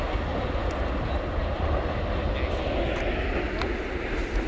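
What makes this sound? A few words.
wind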